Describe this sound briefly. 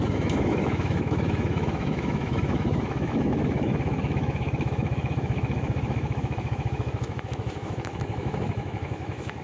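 Motorcycle engine running under way, with a fast, even firing rhythm.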